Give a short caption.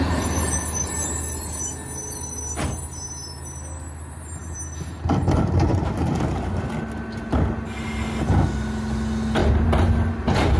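Peterbilt 348 rear-load garbage truck's diesel engine running, with repeated knocks and clatter of trash and bins at the rear hopper.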